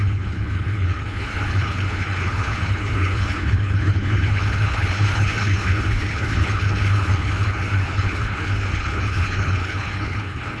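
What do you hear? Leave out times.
Quad-bike (ATV) engine running steadily as it is ridden, heard from a helmet-mounted camera.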